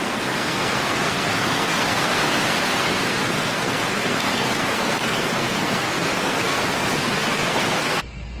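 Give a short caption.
Steady loud rushing water, an even hiss-like roar with no rhythm.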